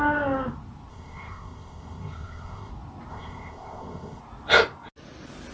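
African grey parrot giving a short meow-like call that falls slightly in pitch, followed by a few faint whistles and a brief rustle about five seconds in.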